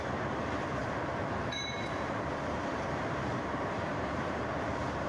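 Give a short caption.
Wire drawing machinery running steadily and loudly as wire feeds onto a coil, with a constant industrial drone.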